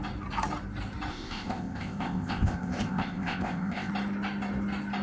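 Casablanca All Seasons ceiling fan running: a steady motor hum with a regular ticking over it, about three ticks a second, and one sharper click about half a second in. The fan has bad ball bearings, which the owner puts down to oil having been put into them.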